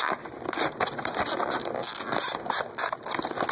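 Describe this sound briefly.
Product packaging being wrestled open by hand, crackling, crinkling and scraping in a dense run of irregular clicks.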